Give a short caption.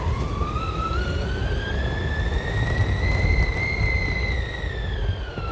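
Snowcat's engine and drive straining up a snowy hill.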